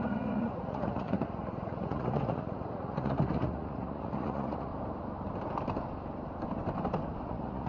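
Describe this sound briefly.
A ride-on miniature train's cars rumbling and rattling as they roll along the track.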